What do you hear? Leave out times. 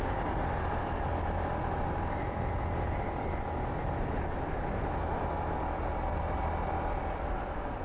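Yamaha MT-15's 155 cc single-cylinder engine running steadily as the bike cruises in fifth gear, with no big changes in revs.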